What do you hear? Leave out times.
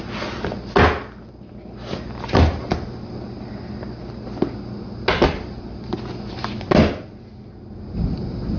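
Sketchbooks being set down one on top of another on a tabletop: four sharp thumps, with quieter handling of the covers and pages between them.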